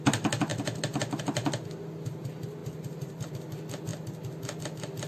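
Stencil brush dabbing paint through a plastic stencil onto glass: a quick run of light taps for about a second and a half, then slower, scattered taps.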